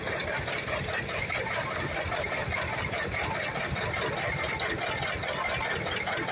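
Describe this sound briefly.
Antique stationary straw baler running off a long flat drive belt: a steady, fast mechanical clatter from its gears and plunger, with an engine running underneath.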